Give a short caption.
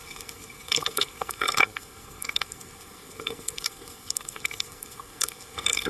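Sea water slapping and sloshing against a camera at the waterline in choppy surface waves, in irregular sharp splashes.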